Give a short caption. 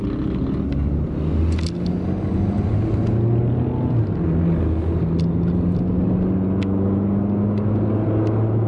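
A bus engine running, heard from inside the moving bus.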